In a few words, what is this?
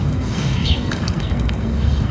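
bird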